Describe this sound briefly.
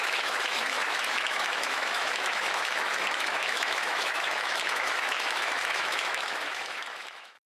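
Audience applauding steadily.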